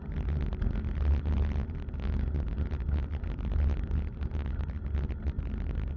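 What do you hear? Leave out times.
Steady low rumble of wind buffeting the microphone of a bicycle-mounted camera while riding, rising and falling in strength.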